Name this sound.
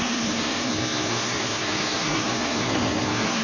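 car engine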